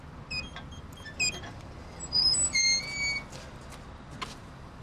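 Skateboard squeaking as it is rolled along: a few short high squeaks, then a longer steady squeak about two seconds in.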